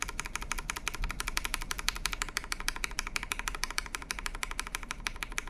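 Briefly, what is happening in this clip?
Fast, continuous typing on a 65% mechanical keyboard with lubed tactile switches.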